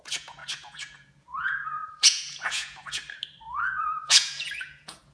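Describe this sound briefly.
Male budgerigar chattering and warbling: quick scratchy notes broken by two short rising whistles.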